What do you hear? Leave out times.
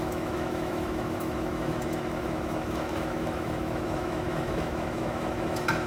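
Electric stand mixer running steadily, its motor humming at a constant pitch as it beats chocolate cake batter in a steel bowl.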